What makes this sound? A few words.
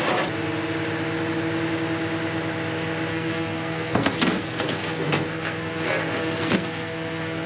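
diesel engine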